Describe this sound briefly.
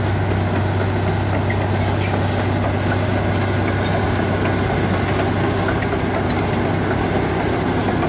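Komatsu D85EX crawler bulldozer's six-cylinder diesel engine running under load as it pushes loose earth and rock, with a steady clatter from the steel tracks and stones.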